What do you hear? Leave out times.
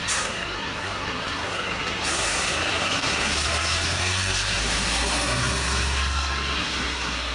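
Engine of a red double-decker bus running steadily.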